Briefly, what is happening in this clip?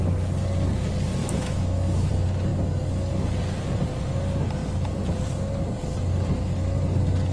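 Car engine running at idle, heard from inside the cabin as a steady low hum with a faint wavering tone above it. Rain and wind make a faint hiss on the car, with a few soft knocks.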